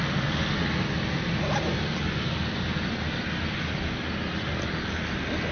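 Avro RJ100's four turbofan engines running steadily as the jet taxis onto the runway: an even low rumble with a hiss above it.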